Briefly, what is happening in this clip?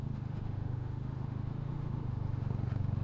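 Scooter engine running under way over a loose, stony gravel track, with the tyres crunching and rattling over the stones.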